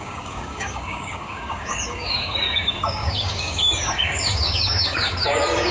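A small bird calling in a quick series of short, high, downward-sliding chirps in the second half. Under it a low rumble grows steadily, from a train approaching in the distance.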